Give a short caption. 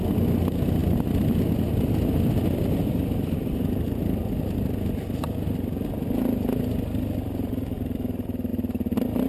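Dirt bike engine running as the bike is ridden, its pitch rising and falling with the throttle.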